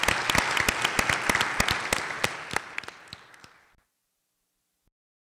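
Audience applauding, the claps thinning and fading before the sound cuts off abruptly about three and a half seconds in.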